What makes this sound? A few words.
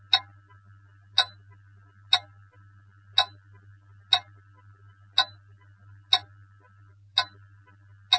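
clock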